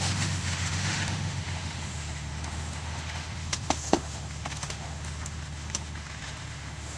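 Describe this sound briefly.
A Jeep's engine runs at a low steady crawl while it tows a small off-road trailer over a rutted dirt trail.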